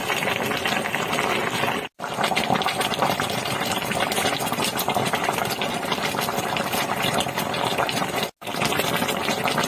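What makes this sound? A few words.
simmering food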